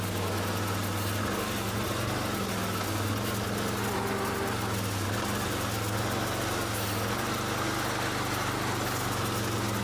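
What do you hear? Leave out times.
Can-Am Outlander 500 ATV's V-twin engine running steadily at trail speed.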